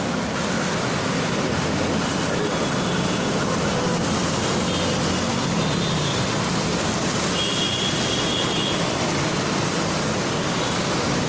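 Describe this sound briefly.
Road traffic driving through a flooded street: motorcycles, cars and a bus splashing and hissing through standing water in a steady rushing noise. A few short, faint high tones come and go within it.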